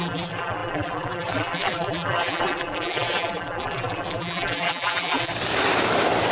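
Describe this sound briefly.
Skis carving turns on snow.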